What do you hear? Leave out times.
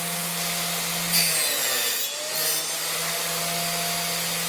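Table saw running steadily while its blade cuts box-joint slots through stacked drawer sides pushed across on a box joint jig.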